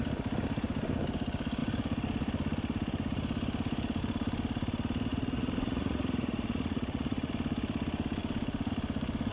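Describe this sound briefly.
KTM 250 EXC two-stroke enduro motorcycle engine running under way on a dirt trail, holding a fairly steady note with little change in pitch.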